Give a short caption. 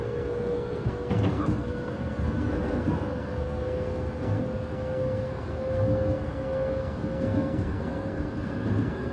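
JR West 221 series electric train heard from inside a motor car while running: the traction motors' whine rises slowly in pitch as the train gathers speed, over a steady rumble and clatter of the wheels on the rails.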